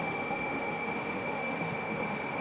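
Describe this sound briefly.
Electric air blower running steadily, forcing air into a used-oil stove burner.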